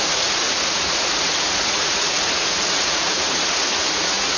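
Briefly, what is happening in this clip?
Steady rain falling on broad plant leaves, an even hiss with no breaks.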